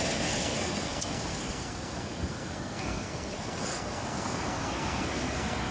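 Steady sound of ocean surf and wind rumbling on a phone microphone, with a single sharp click about half a second in.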